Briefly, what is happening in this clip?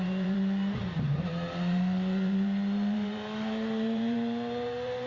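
Kawasaki H2 SX's 998cc supercharged inline-four revving up on a dyno through a Scorpion Serket Parallel slip-on exhaust.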